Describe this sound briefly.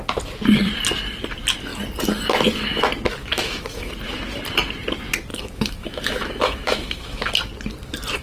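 A person eating ground-meat soup at close range: chewing and mouth noises with many short, sharp clicks scattered throughout.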